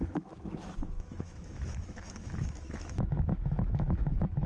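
Running footsteps on a dry dirt trail, turning into a quick, regular beat of heavy thuds about three seconds in.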